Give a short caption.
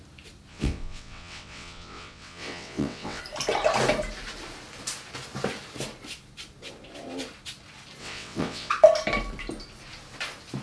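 Paintbrush working watercolour over dry paper and dipping into water and paint pots: scattered soft brushing strokes, dabs and light taps, with a few louder wet swishes.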